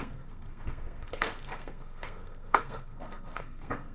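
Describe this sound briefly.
Hand-opened hockey card box and plastic card holders being handled: irregular crinkling and crackling of packaging, with several sharp clicks.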